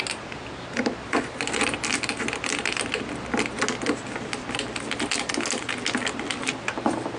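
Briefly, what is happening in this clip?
Scattered clicks, clinks and knocks of pliers, a screwdriver and metal parts of a disassembled Hitachi Koki electric polisher being handled on a wooden tabletop.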